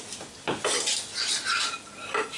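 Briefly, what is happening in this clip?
A utensil stirring and scraping through diced red onion in an oil-and-vinegar dressing in a ceramic-coated frying pan.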